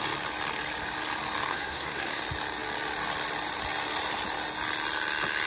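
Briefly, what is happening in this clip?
Electric fillet knife running as it cuts through a bluegill, in two stretches.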